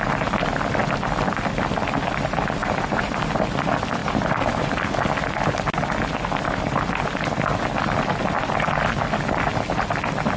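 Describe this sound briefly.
Pork belly and neck sizzling on a hot grill plate: a steady, dense crackle of spitting fat.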